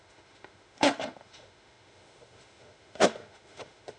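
Plastic engine cover of a 2003 Toyota Camry being pulled upward off its hold-down clips: three sharp snaps as the clips jar loose, the loudest about three seconds in, with a few lighter plastic clicks between.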